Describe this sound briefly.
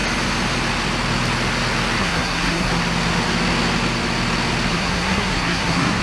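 Engines of a tracked compact loader and a tractor running steadily while they move a loaded house-moving trailer.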